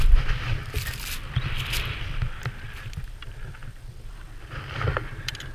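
Skis hissing through deep powder snow in repeated whooshes as the skier turns, over a steady low rumble of wind buffeting the helmet camera's microphone.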